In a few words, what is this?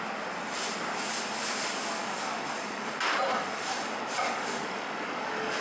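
spoon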